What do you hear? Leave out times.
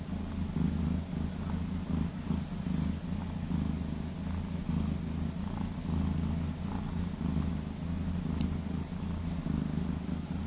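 Domestic cat purring steadily and closely while being stroked, a sign it is enjoying the petting.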